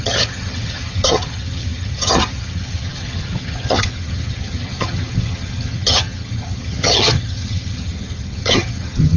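A spatula scraping and stirring fern greens (pakis) in a cast-iron wok over a wood fire, about one stroke a second, over a faint steady sizzle.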